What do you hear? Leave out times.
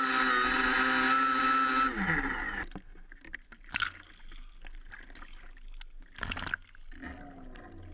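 Twin electric motors and propellers of a differential-thrust RC airboat running: a pitched whine with overtones.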